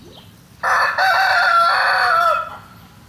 nachtmanderscheid, farm stead
On a farmstead. The classical sound of a rooster calling and some hens walking outside in their outdoor enclosure near a small fountain.
Nachtmanderscheid, Bauernhof
Auf einem Bauernhof. Das klassische Geräusch von einem Hahn, der kräht, und einige Hennen laufen draußen in ihrem Freigehege nahe eines kleinen Brunnens.
Nachtmanderscheid, ferme
Dans une ferme. Le son classique d’un coq qui chante et quelques poules qui courent dans leur enclos à proximité d’une petite fontaine.
Nachtmanderscheid, Luxembourg, September 2011